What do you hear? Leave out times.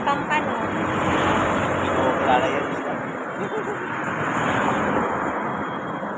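Street traffic.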